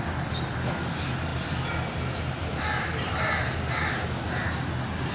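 A bird calling about four times in the second half, short repeated calls over a steady low hum.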